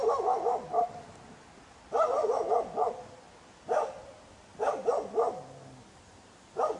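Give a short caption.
A dog barking at a startling human-shaped dummy, a wary alarm bark.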